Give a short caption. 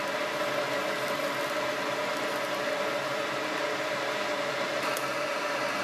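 Pieces of pork intestine sizzling on a wire grill over charcoal, a steady hiss with a few faint pops, over the constant hum of a ventilation fan.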